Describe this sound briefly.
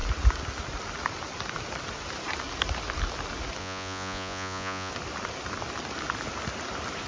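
Light rain falling.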